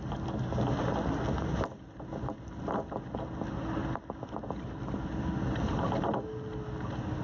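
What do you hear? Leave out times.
Road noise of a moving vehicle heard from inside: a steady engine hum with tyre and wind rumble, broken by scattered rattles and knocks.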